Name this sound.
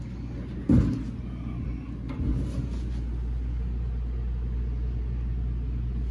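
machinery hum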